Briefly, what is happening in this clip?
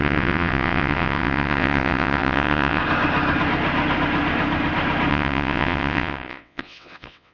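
A 1978 Kawasaki KZ1000's air-cooled inline-four engine running steadily, freshly rebuilt, smooth and without timing-chain rattle.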